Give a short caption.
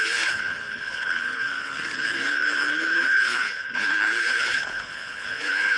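Two-stroke enduro dirt bike engine heard up close from a camera mounted on the bike, its pitch rising and falling as the throttle is worked over the trail. A steady high whine sits over it throughout.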